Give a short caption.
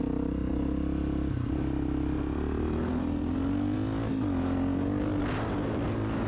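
Honda CRF250F's single-cylinder four-stroke engine under riding load, its pitch rising and falling over and over as the rider works the throttle and shifts through the gears.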